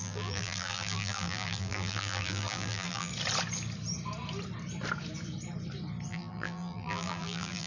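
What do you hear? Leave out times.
Hands swishing Malabar spinach (alogbati) leaves in a basin of water, with splashing and dripping.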